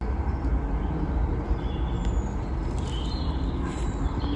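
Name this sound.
bicycle tyres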